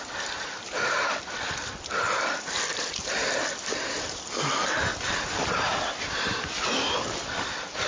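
A person breathing heavily, with loud breaths in and out about once a second.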